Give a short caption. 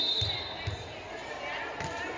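Volleyball players' voices shouting and calling over one another, echoing in a gymnasium, with irregular dull thumps of a ball bouncing on the hardwood floor.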